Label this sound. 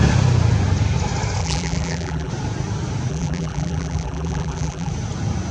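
vehicle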